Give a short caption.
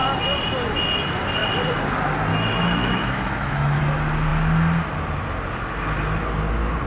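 Street traffic heard from inside a moving car: the engine runs under steady road noise.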